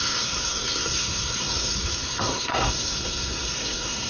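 Flat iron steaks frying in hot bacon grease in an 8-inch steel skillet on a propane camp stove: a steady sizzle. About halfway through, a brief click and a short voice sound cut in.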